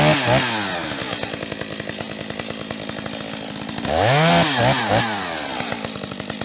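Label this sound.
chainsaw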